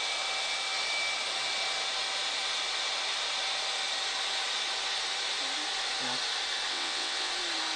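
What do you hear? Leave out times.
Handheld hair dryer running steadily on one setting: a constant rush of air with a thin, steady motor whine, held on a leather knife sheath to warm it before conditioning.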